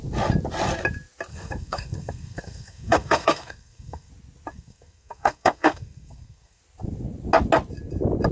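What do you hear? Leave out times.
Rusted metal parts of a submersible well pump being scraped by hand in stretches that start and stop, with clusters of short, ringing metallic clinks between them.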